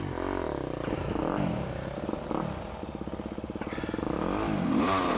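Two-stroke dirt bike engines revving up and down repeatedly as the bikes move off along the trail.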